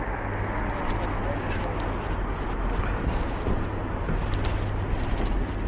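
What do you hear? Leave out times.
Wind rushing over the camera microphone while riding a bicycle, with a steady low rumble of tyres rolling on tarmac.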